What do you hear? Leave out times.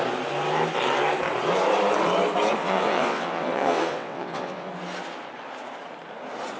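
BMW E46 rally car driven hard.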